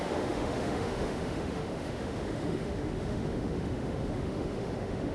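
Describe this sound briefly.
Ocean surf breaking and washing up a pebbly sand beach.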